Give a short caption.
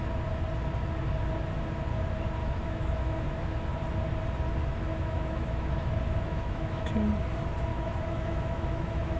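Steady background hum: a low rumble with a faint, even whine made of a few steady tones.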